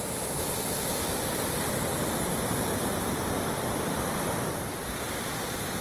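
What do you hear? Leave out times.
Steady rushing noise of surf washing on a beach, mixed with wind on the phone's microphone. It swells a little.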